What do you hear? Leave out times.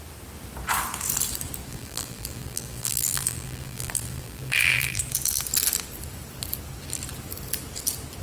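Hard plastic toy container handled and twisted open, with scattered clicks.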